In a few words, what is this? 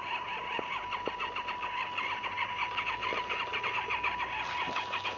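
RC car motor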